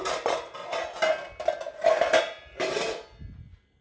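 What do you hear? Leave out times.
Metal spoon scraping and knocking against a kadhai while stirring thick chutney.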